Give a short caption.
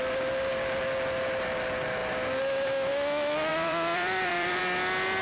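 BMW S1000RR inline-four engine heard from on the bike at racing speed.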